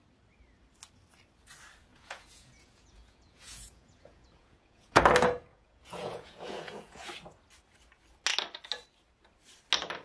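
Handling sounds on a wooden workbench: scattered faint rustles and clicks, then a loud knock about halfway through as the steel bayonet is laid on the wood. After that come a second of rustling and two more sharp scrapes or clicks as a tube of abrasive paste is handled.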